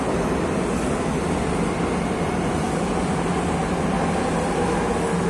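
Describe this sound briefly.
Madrid Metro Serie 5500 train pulling out of an underground station.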